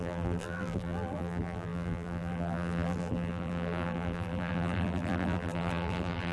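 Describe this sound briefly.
Three vintage radial-engined propeller aircraft, a Beech Staggerwing, a Spartan Executive and a Travel Air Mystery Ship, flying past together with their engines droning steadily.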